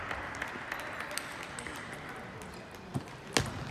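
Table tennis rally: the celluloid-type ball clicking off the bats and the table, with the two loudest knocks just after three seconds in and about half a second later. Fainter clicks and steady hall noise run underneath.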